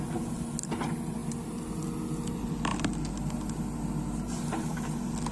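JCB backhoe loader's diesel engine running steadily under load while the backhoe digs, with a few short clicks and knocks about half a second in and again around two and a half seconds in.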